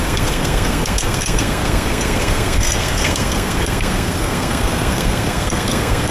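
Light metallic clicks and clinks of climbing carabiners and protection gear being unclipped and handled, coming in a few scattered clusters over a low steady rumble.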